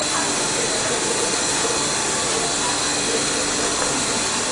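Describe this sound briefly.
Steady machine noise of an SMT pick-and-place machine running on a factory floor, an even hiss with a low hum.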